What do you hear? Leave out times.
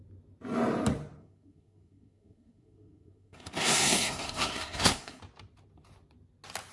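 Silicone-coated parchment paper pulled from its roll and torn off.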